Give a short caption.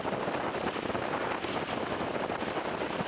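Strong wind buffeting the camera microphone over water rushing and splashing past the hulls of a Weta trimaran sailing fast.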